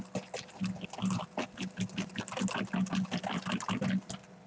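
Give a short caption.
A metal fork stirring slime fast in a plastic tub.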